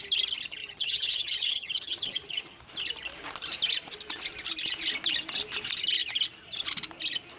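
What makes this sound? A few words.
parakeet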